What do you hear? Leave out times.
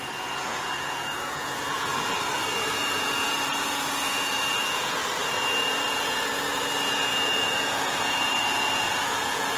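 Handheld electric blower running steadily, a constant motor noise with a thin high whine.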